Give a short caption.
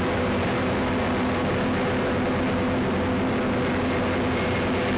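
Boeing 747-200's four jet engines at takeoff thrust during the takeoff roll.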